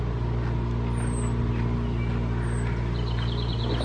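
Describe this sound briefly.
A steady low motor drone holding a constant pitch throughout.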